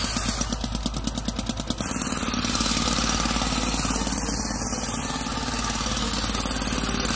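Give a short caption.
Homemade remote-controlled 4x4 model tractor running and driving through sand: a fast, steady, engine-like chugging with rapid knocking.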